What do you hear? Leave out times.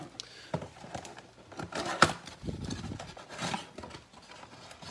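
Crinkling and rustling of card packaging being handled, with scattered sharp clicks and knocks.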